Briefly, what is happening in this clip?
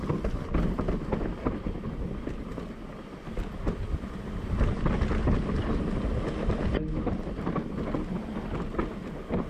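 Mountain bike riding down a rough forest dirt trail: tyres rolling over dirt, leaves and stones, and the bike rattling over bumps with many small knocks and clatters over a low rumble.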